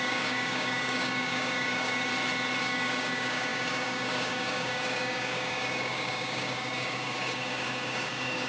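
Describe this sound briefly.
Truck-mounted centrifugal pump and its drive running steadily: an even mechanical drone with several constant whining tones over it.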